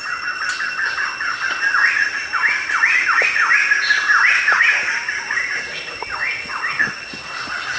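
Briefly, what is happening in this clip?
Small birds chirping and twittering continuously in a busy chorus of short, quick notes, over a faint steady high-pitched tone.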